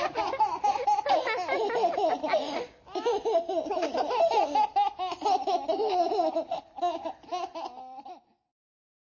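Young children laughing together in a long burst of giggles, with a short break about two and a half seconds in. The laughter cuts off suddenly near the end.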